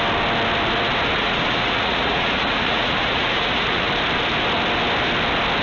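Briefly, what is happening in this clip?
An RC plane's electric motor and propeller whine at a steady pitch, recorded from a camera mounted on the plane. Loud wind rush over the microphone runs throughout.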